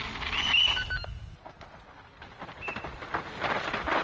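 Downhill mountain bike on a muddy dirt track: tyre noise with a short, shrill high-pitched squeal under a second in, then quieter ticking and a run of sharp clicks and rattles from the bike near the end.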